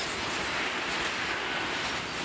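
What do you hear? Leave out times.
Container freight train hauled by a CC 206 diesel-electric locomotive passing at speed, with a steady rush and clatter of wagon wheels over the rail.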